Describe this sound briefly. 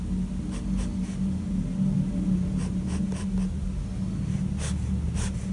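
Graphite pencil scratching on sketchbook paper in many short, quick strokes, the light hatching of fur, over a low steady hum.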